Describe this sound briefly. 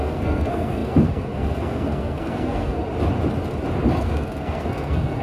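New York City subway D train running through the underground Concourse line tunnel, heard from inside the car: a steady rumble with scattered clicks and knocks from the wheels on the rails.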